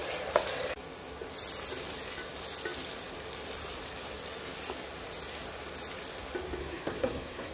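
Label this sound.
frying food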